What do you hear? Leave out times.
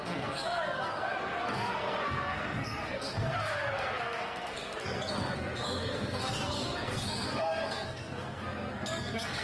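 Basketball being dribbled on a gym's hardwood floor during a game, with indistinct voices of players and spectators echoing in the large hall.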